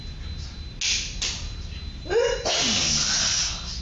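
A person's non-speech breathing sounds: two sharp breath bursts about a second in, a short rising voiced cry just after two seconds, then a long hissing exhale with a falling voice lasting about a second.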